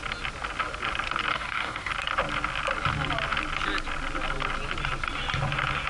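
Distant voices of football players and spectators across an open pitch, over a steady outdoor background hiss dotted with small crackles.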